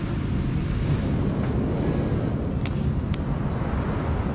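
Wind buffeting the microphone over a steady rush of surf. Two light clicks a little after two and a half seconds in.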